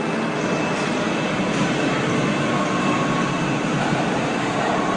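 Family roller coaster train rolling along its steel track as it moves off from the station: a steady rolling noise with a faint high whine.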